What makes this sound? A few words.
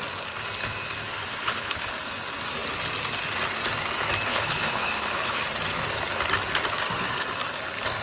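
hand mixer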